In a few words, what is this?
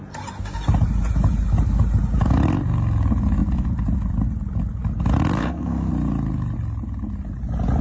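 motorcycle engine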